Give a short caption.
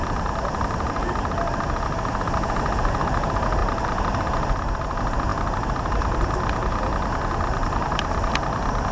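An engine idling steadily, with a few faint clicks over it.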